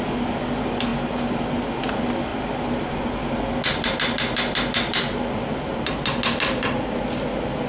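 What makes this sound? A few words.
spoon and pot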